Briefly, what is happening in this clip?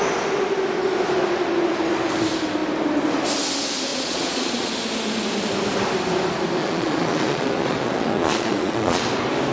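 Em-type metro train departing.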